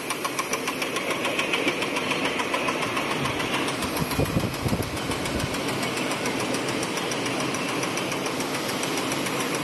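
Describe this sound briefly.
High-speed flatbed label die-cutting machine running, its cutting press stamping in a fast, even rhythm as the label web feeds through.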